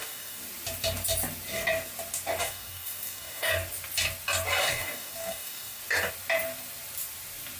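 Irregular light clinks and taps of steel kitchen utensils, a spoon knocking and scraping in a steel pot as boiled potatoes are lifted out into a bowl.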